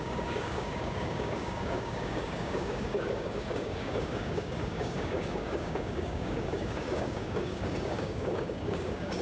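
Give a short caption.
A CN freight train passing close by: the diesel locomotives, an EMD SD75I and a GE C40-8M, run past first. Freight cars follow, their wheels clicking over the rail joints.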